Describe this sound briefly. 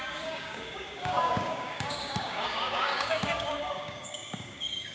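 Basketball bouncing on a hard court during a pickup game, with short impacts scattered throughout, under players' shouting and calling voices.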